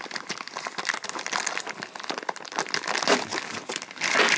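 Thin clear plastic wrapping crinkling and crackling as hands unwrap a small plastic toy train wagon, with sharper crackles a little past three seconds in and again near the end.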